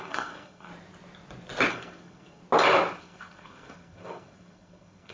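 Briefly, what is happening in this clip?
Kitchen knife cutting out a carp's backbone, with irregular knocks and clatter of the blade against the cutting board and table.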